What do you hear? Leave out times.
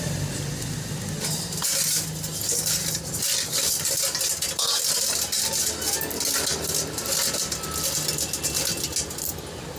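Small steel motorcycle engine parts (rocker arms and a camshaft) clinking and scraping against a steel bowl as they are washed by hand in petrol: separate sharp clinks.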